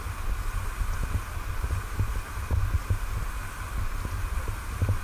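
Irregular dull low thumps and rumble of wind and handling noise on a walking action camera's microphone, over a faint steady hiss.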